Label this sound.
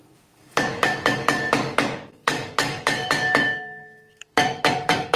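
hammer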